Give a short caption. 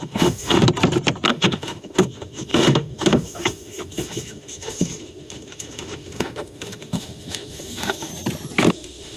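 Plastic cabin air filter housing and cowl panel of a BMW X5 E53 being handled: irregular plastic knocks, clicks and rattles.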